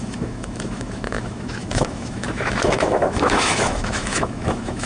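Soft rustling of paper with a few light knocks and clicks as a hardcover picture book is handled, mostly in the middle of the stretch.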